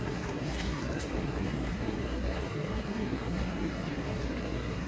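Steady low hum of kitchen air-handling machinery, with a few faint crinkles of a plastic sous vide bag being handled about a second in.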